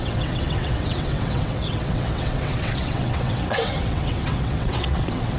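Crickets chirring in a steady, unbroken high trill. About three and a half seconds in comes one short, loud call that sweeps steeply down in pitch, with a few faint chirps around it.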